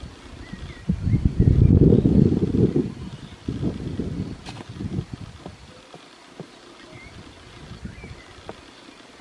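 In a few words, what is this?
digging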